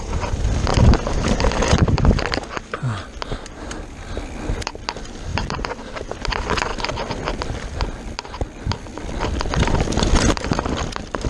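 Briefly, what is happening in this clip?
Mountain bike descending a dry dirt trail at speed: tyres rushing and crunching over dirt.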